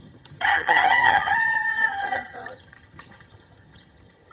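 A rooster crowing once, a single drawn-out call of about two seconds that starts about half a second in and drops off at the end.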